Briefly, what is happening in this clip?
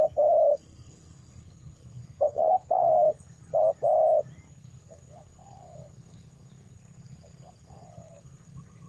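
Spotted doves cooing.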